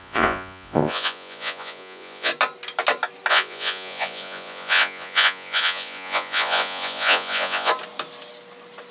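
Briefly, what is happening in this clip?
Hand tools and metal parts clicking, clinking and knocking as a steering rack is fitted and bolted in.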